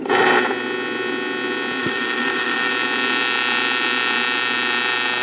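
AC TIG welding arc on aluminum, struck about a third of half a second in and then holding a steady electric buzz that grows slowly louder. The arc runs on a freshly reground tungsten after the old tip was contaminated with aluminum.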